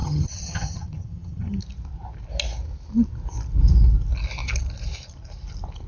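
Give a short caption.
Two people chewing and biting into spicy fried chicken up close, with wet lip-smacking clicks.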